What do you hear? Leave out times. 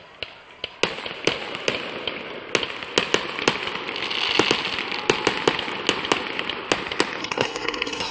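Aerial fireworks shells going off: sharp, loud bangs at irregular intervals.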